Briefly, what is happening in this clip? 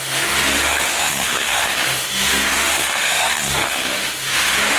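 Gaui X7 700-size RC helicopter flying hard 3D aerobatics at high head speed: a steady rotor and drivetrain hum with repeated swells and sharp surges of blade noise as the rotor is loaded and unloaded.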